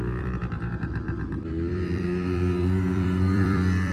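Quad bike (ATV) engine running close by, its pitch rising about halfway through as it speeds up and then holding steady.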